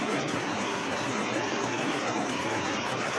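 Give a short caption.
Steady rushing of a nearby mountain river flowing over gravel, an even noise without breaks.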